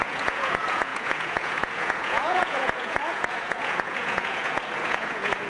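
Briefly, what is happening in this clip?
Audience applauding steadily after a choral performance, with voices calling out from the crowd among the clapping.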